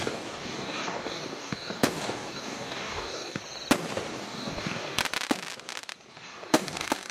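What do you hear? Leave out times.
Consumer barrage cakes (Primed Pyrotechnics) firing.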